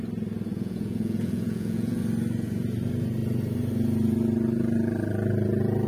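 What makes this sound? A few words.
vehicle engine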